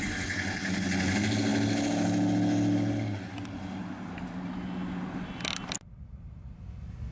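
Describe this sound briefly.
1955 Chevrolet Bel Air's 265 cubic-inch V8 running as the car pulls out and drives off, its pitch rising and falling with the revs.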